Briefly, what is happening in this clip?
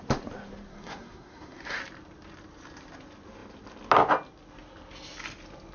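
Spoon stirring peas into a thick, creamy chicken and vegetable filling in an enamelled casserole.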